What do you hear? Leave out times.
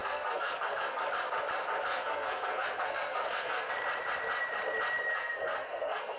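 Sound system of an MTH O-gauge Santa Fe 4-8-2 L-3 Mohawk model steam locomotive chuffing in a quick, even rhythm as the train runs, mixed with clatter from the wheels on the track.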